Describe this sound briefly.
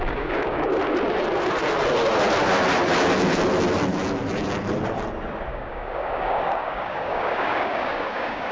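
Thunderbirds F-16 fighter jets passing in formation.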